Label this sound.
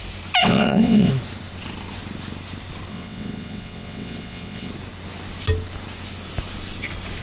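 cat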